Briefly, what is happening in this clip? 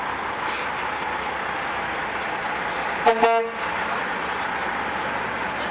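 Prime mover truck's diesel engine running as it rolls slowly past.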